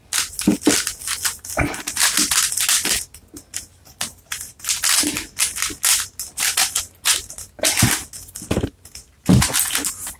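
Plastic 3x3 twist cube (a 3x3 shape-mod puzzle) turned rapidly by hand: irregular bursts of quick plastic clicking and clacking as the layers are turned, with short pauses between runs of moves.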